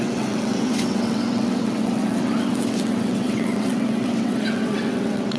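A steady motor drone holding one constant pitch, with faint clicks over it, cutting off abruptly near the end.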